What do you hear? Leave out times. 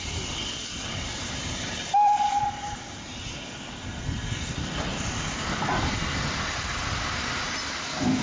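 GNR V class 4-4-0 steam locomotive No.85 Merlin hissing steam.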